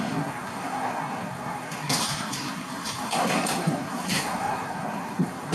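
Five or so short, sharp clicks and knocks of golf clubs and balls in a driving range bay, spread from about two seconds in, the loudest just before six seconds, over a steady low hush.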